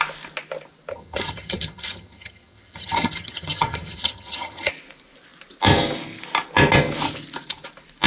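Gloved hands working a cable and a plastic cable tie: light rustling and small clicks, with louder knocks about five and a half seconds in and again near the end.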